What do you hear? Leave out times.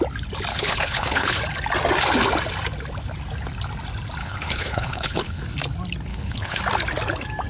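Shallow pond water splashing and trickling as a person wades and pulls clumps of water plants out of it, water dripping back off them.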